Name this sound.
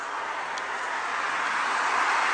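vehicle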